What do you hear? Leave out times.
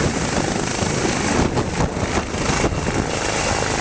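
Eurocopter EC135 twin-turbine helicopter running at flight idle on the ground, a steady turbine whine over rotor noise.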